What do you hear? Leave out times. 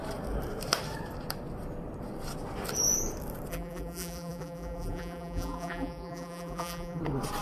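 Scissors snipping through a plastic-wrapped courier parcel, with the wrapping crinkling and many small clicks throughout.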